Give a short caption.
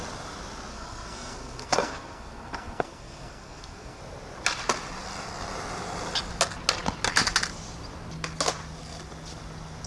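Skateboard wheels rolling on concrete, broken by repeated sharp clacks of the board popping, hitting the ledge and landing, about nine in all.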